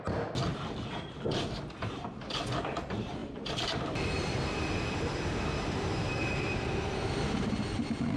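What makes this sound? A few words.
hammer, drill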